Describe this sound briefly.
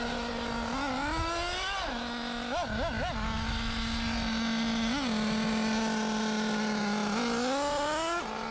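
Novarossi two-stroke nitro engine in a Kyosho Inferno MP10 1/8-scale buggy, revving up and down with the throttle: rising and falling wails, quick blips, and long stretches of steady high-pitched running.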